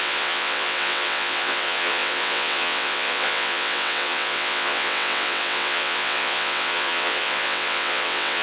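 A steady, even hiss with no distinct strokes standing out.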